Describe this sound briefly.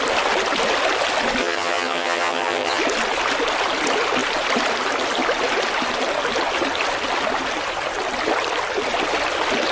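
Shallow rocky stream running over stones.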